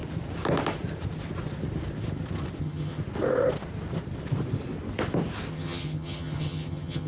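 Female domestic cat in heat purring steadily, with a short soft call about three seconds in and two sharp clicks, near one second and about four and a half seconds in.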